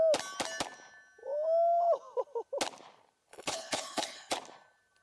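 Glock 43X 9mm pistol fired in a string of about ten shots, mostly quick pairs (double taps), with a metallic ring after the shots, typical of steel targets being hit.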